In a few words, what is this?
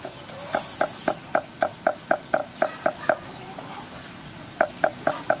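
cleaver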